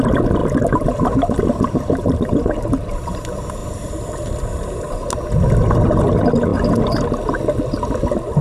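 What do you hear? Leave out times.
Scuba regulator exhaust bubbles gurgling underwater, heard through a camera underwater.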